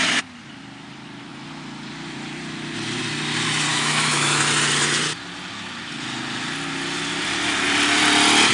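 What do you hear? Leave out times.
Motorcycles accelerating hard in drag runs, engines revving up and getting louder as they approach and pass close by. Several short runs follow one another, each cutting off suddenly.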